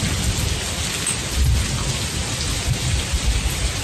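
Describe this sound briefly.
Steady heavy rain in a rainstorm, hissing evenly, with short low rumbles and thumps underneath at intervals.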